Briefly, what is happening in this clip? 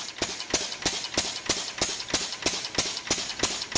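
Fairbanks Morse 3 hp throttle-governed stationary engine running at a steady speed, with a sharp, even exhaust beat. Being throttle-governed rather than hit-and-miss, it fires on every cycle with no skipped beats.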